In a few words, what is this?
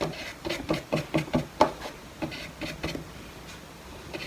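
paintbrush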